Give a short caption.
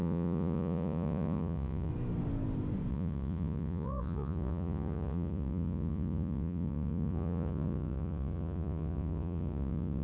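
2018 Ford Mustang GT's 5.0 Coyote V8, with long-tube headers and a resonator-deleted H-pipe, pulling at full throttle in fifth gear, heard from inside the cabin.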